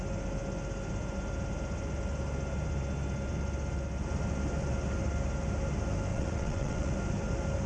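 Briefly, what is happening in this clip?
Zeppelin NT airship's propeller engines heard from inside the passenger cabin: a steady, even drone, deep and heavy, with a constant hum tone riding over it.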